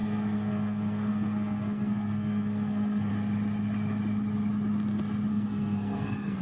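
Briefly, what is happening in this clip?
Caterpillar D6R XL bulldozer's diesel engine running steadily at high revs while the machine pushes mud with its blade.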